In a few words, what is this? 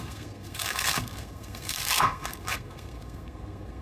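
lettuce tearing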